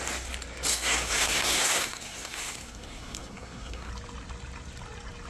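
Small woodland stream trickling softly. A louder rustling burst comes about one to two seconds in, then the trickle carries on quietly with small ticks.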